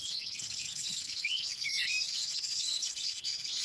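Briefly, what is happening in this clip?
A dense chorus of many small songbirds chirping and twittering together without a break.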